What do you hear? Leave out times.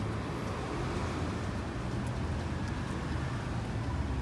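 Steady low rumble of road traffic, with no distinct events.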